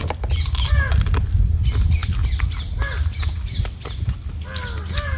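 Birds calling over and over in short squawks that rise and fall in pitch, with close sharp clicks and crunches of crab shell being broken and eaten by hand; the loudest crack comes about a second in.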